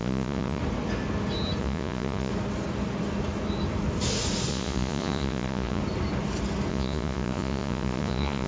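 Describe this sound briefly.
Heavy diesel machinery on a construction site running steadily, a low engine drone with a steady hum.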